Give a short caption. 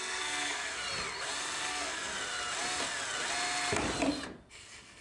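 Cordless drill with a 13/64 inch bit boring through the plastic kayak deck.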